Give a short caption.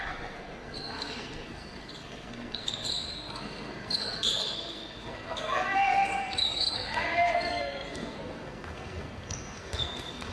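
A handball bouncing on a wooden sports-hall floor among players' shouts and calls, echoing in a large hall.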